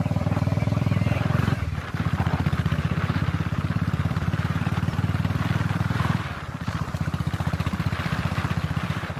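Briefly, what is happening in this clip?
Motorcycle engine running steadily under way, heard from the rider's own bike.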